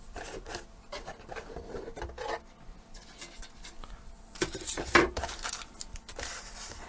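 Handling noise from unpacking plastic model-kit parts from a cardboard box: scattered light knocks, taps and scrapes of plastic on cardboard, with a louder knock about four and a half seconds in.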